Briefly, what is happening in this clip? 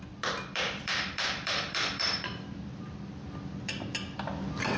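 Runs of quick, ringing metal hammer blows, several strikes in a row with short pauses between, on a bolted cover inside a Mercedes-Benz Actros truck gearbox, tapping it loose during dismantling.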